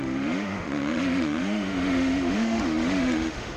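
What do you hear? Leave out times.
Motocross bike engine heard from on board, its pitch rising and falling repeatedly as the rider works the throttle along the track.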